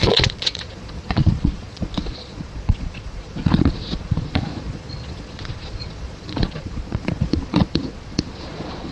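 Scattered clicks, taps and soft knocks of a handheld phone being handled and turned around, the loudest just after the start.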